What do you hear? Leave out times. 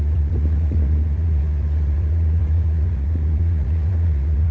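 A steady, low engine drone with an even rumble and no change in pitch or level.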